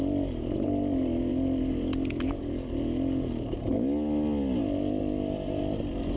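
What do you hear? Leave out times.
Off-road motorcycle engine running hard throughout, its pitch rising and falling again and again as it revs up and drops back.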